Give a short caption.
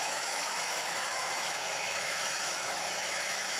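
Several rental go-karts with 270 cc four-stroke engines accelerating away and driving past, engine notes rising in pitch again and again.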